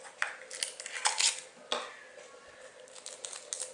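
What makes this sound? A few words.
paper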